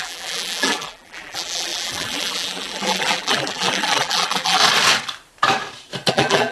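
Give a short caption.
A wooden float scraping and rubbing across a sandy cement mortar bed in repeated uneven strokes: the shower floor's mortar bed being screeded and floated flat.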